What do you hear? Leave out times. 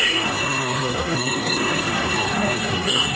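Steady road traffic noise with short vehicle horn toots, about three of them.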